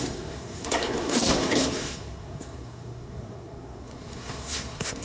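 Handling noise: sharp clicks and knocks, then a brief scraping rustle about one and a half seconds in, the loudest part, and a few faint ticks near the end.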